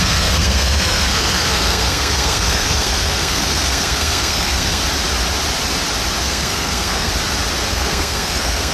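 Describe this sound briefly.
Heavy rain pouring down in a steady, even hiss, lashing hard.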